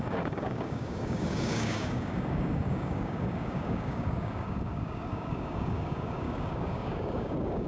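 Wind buffeting the microphone of a camera on a moving electric scooter: a steady low rumbling noise with no engine note, and a brief hissing whoosh about one and a half seconds in.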